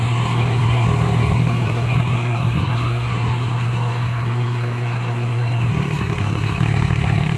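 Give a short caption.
John Deere 5050D four-wheel-drive tractor's three-cylinder diesel engine running steadily under load while pulling a laser land leveller.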